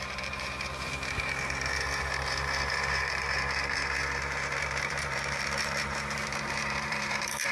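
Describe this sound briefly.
Brunswick four-spring phonograph spring motor running on the bench.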